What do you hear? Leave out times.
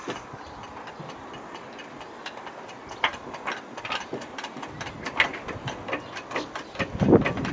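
Vehicle jack being worked by its long handle under a van.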